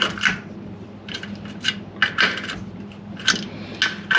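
Small socket ratchet clicking in five short bursts as the 10 mm nuts on a VW Beetle's oil strainer cover plate are snugged down by hand.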